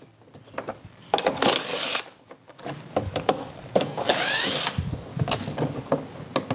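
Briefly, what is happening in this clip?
DeWalt cordless impact driver running in several short bursts, backing out the bolts that hold a scooter's rubber floorboard, its motor whine dropping in pitch as each burst ends.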